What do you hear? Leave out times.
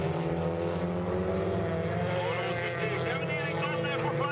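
Several race cars' engines revving hard and easing off as they race around a gravel track, the pitch climbing and falling over and over through gear changes and corners.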